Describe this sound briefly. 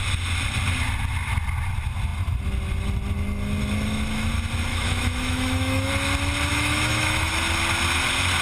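A car lapping a race track at speed: steady wind rush over the microphone, with the engine note repeatedly climbing as it accelerates and dropping back at each shift or lift.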